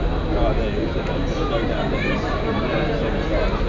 Civitavecchia, platform - white arrow
a group of tourist discussing the possibilities and cost of upgrading their tickets from a regular train to an express train. the train is idling on a platform nearby, projecting a loud, high-pitched buzz. you could see that the noise was disturbing for the people, most of them being distracted, frowning and having difficulties to communicate due to it.
Rome, Italy, September 2014